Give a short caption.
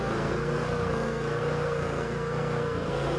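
Petrol chainsaw engine running at a steady speed.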